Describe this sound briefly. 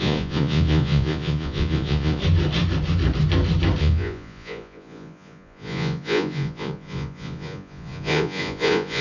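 A hand saw cutting aluminum stock in four bouts of rapid back-and-forth strokes, with short pauses between the bouts.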